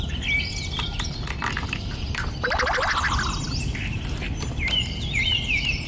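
Small birds chirping over and over in short, quick calls, with a louder, rapid rattling burst about halfway through.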